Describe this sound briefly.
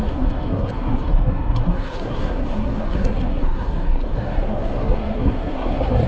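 Toyota Tundra TRD Pro driving, heard from inside the cab: a steady low road-and-engine rumble with a few light clicks and rattles scattered through.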